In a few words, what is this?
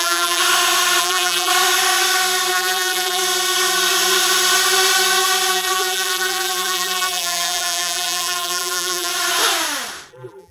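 quadcopter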